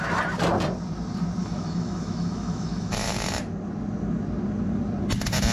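MIG (wire-feed) welder striking an arc on a car's steel frame rail in two short crackling bursts, the first about half a second long a few seconds in, the second nearly a second long near the end.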